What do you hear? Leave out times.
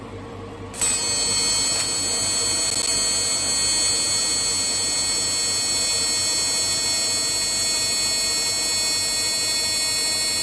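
AC TIG welding arc on aluminum, a steady high-pitched buzz.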